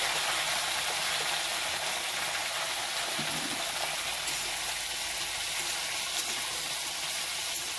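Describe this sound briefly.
Chopped vegetables frying in hot oil in a kadai with a loud, steady sizzle that starts suddenly as they go in and slowly settles.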